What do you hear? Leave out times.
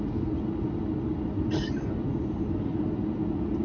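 Steady cabin drone of a Boeing 737-9 Max with its CFM LEAP-1B engines running: an even rush of noise with a low, constant two-note hum.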